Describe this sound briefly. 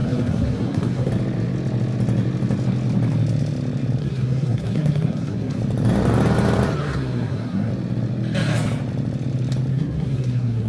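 Backpack brush cutter's small petrol engine running steadily at idle, which the mechanic judges a little low.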